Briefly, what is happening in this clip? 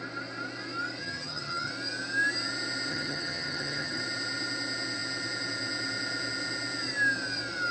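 Desktop CNC router's stepper motor drive whining through a move.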